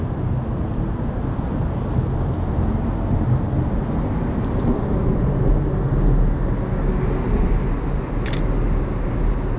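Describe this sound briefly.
City street traffic: a steady wash of passing cars with a low engine rumble.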